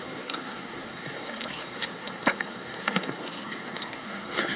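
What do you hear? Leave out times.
Metal climbing hardware, carabiners and trad protection, clinking and clicking in scattered light metallic clicks as it is handled on the harness rack.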